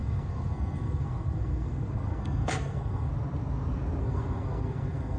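One sharp crack of a bat hitting a ground ball, about two and a half seconds in, over a steady low background rumble.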